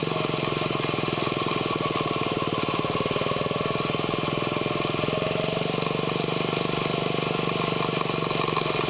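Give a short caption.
Quarter midget race car's single-cylinder engine running, heard close up from the car's own cockpit.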